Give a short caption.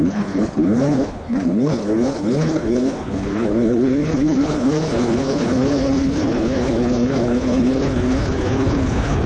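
Off-road race vehicle's engine heard on board, rising and falling in pitch over and over as it is revved hard and backed off, with scattered knocks and clatter over rough ground.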